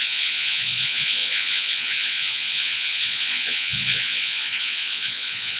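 Boiled potato cubes sizzling steadily in hot oil in a pan on a gas flame.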